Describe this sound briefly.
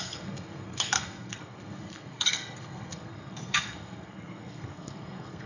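Metal spoon clinking and scraping against a ceramic plate of rice.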